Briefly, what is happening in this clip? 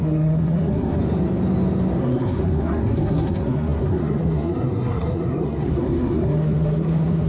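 Cabin of a 2002 New Flyer D40LF transit bus under way: its Detroit Diesel Series 50 four-cylinder diesel and Allison B400R automatic transmission drone steadily.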